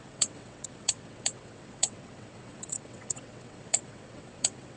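Computer mouse clicking: about ten faint, sharp clicks at irregular intervals.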